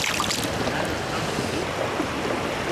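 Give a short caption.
Creek water running steadily around a wading angler.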